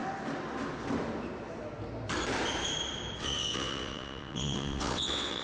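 Squash rally: the ball smacking off rackets and walls, and court shoes squeaking on the wooden floor, with several short, high squeaks from about two seconds in.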